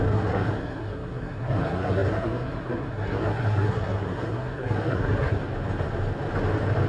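Canadian National freight train of tank cars rolling past, steel wheels rumbling and clacking on the rails. The sound swells and eases about every second and a half.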